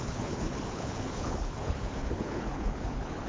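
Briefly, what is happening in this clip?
Budd R32 subway cars rolling slowly along street track under tow: a steady low rumble of wheels on rail, with wind buffeting the microphone.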